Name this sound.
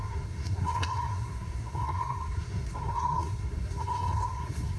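bird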